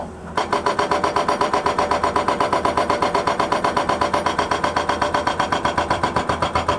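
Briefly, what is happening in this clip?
Hydraulic rock breaker on a Tata Hitachi excavator hammering rock in long runs of rapid, evenly spaced blows, with short pauses between runs.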